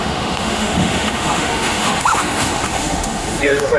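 Steady hiss and rumble of a police body-worn camera's microphone outdoors, with faint indistinct sounds and a brief faint chirp a little past halfway.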